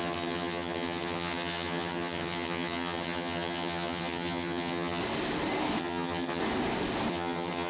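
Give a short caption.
Jet engines of carrier-based F/A-18 fighters running on the flight deck: a loud, steady roar with a high whine.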